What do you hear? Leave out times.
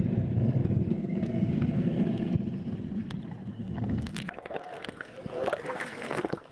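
Muffled underwater noise: a dense low rumble with bubbling and scattered clicks.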